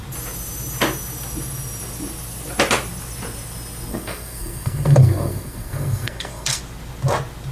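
Scattered small clicks and taps of steel tweezers and a metal watch-movement holder being handled on a bench while a Seiko 6139 chronograph movement is reassembled. The loudest tap, with a dull thump, comes a little past halfway.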